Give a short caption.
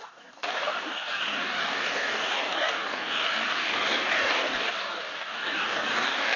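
Small waves splashing and lapping at the water's edge, a rough wash of water full of little splashes.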